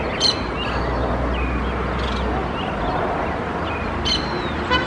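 Small birds chirping in short, scattered high calls, one of them a falling whistle, with a quick run of ticks just before the end, over a steady low background rumble.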